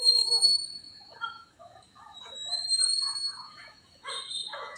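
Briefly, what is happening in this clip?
Animal calls: many short, irregular yelps or barks.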